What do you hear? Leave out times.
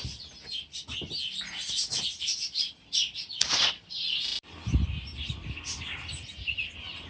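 Small aviary birds chirping and twittering over and over.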